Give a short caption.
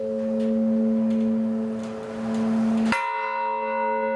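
A large bronze blagovest.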